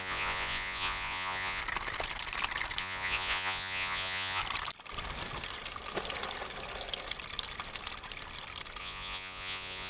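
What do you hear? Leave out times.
Spring water running steadily down a hollowed-out log channel and pouring from the log's end onto wet wooden boards, a continuous splashing trickle.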